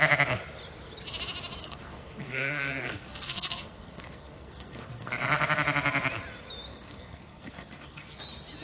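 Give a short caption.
Zwartbles sheep bleating in the pasture: a string of separate quavering bleats, about seven in all.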